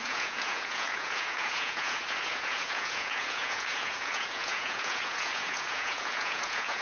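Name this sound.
applause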